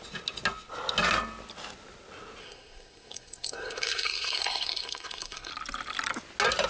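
Coffee poured from a stainless steel pot into a cup: a few seconds of soft trickling and splashing. There are metal clinks from the pot about a second in and a sharp clink near the end.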